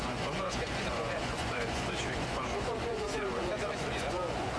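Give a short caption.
A man speaking over loud, steady aircraft engine noise that runs without a break and masks much of his voice.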